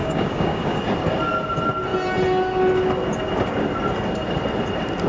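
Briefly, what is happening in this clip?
Midland 4F 0-6-0 steam locomotive pulling away with a passenger train, its chimney exhaust beating fast and evenly.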